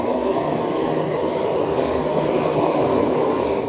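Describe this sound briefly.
Handheld butane torch burning with a steady rushing hiss as its flame melts a hollow into a block of ice in a stainless steel pot.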